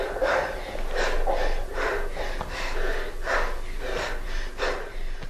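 Two dancers breathing heavily: quiet, rapid breaths about twice a second, each in or out sounding as a short airy rush.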